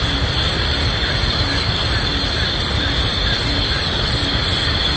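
Insects chirping: a very high, even pulse about two to three times a second, over a faint steady high drone.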